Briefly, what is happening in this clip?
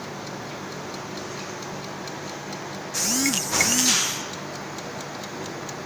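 A mechanical wind-up kitchen timer ticking fast and steadily over a steady low hum.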